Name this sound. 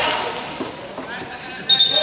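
voices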